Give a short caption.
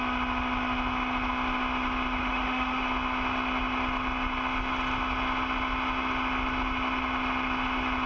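2013 Yamaha R6's inline-four engine running at a steady pitch while the motorcycle cruises, with wind noise underneath.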